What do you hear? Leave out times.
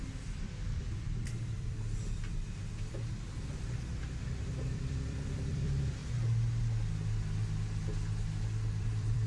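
A vehicle's engine running, heard from inside the cab as a steady low drone.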